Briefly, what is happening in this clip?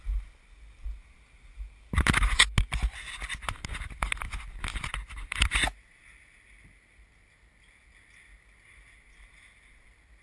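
Wind buffeting a body-worn camera's microphone in gusts, with low thumps.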